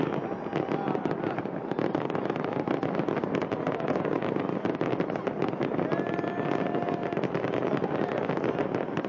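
Aerial fireworks display at full barrage: a continuous, rapid run of shell bursts and crackling reports with no break.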